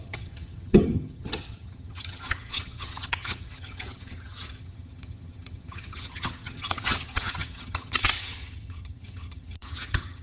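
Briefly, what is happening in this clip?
Glittery slime being pulled out of a plastic strawberry-shaped container and squeezed by hand into a glass tray, with scattered sticky clicks and crackles.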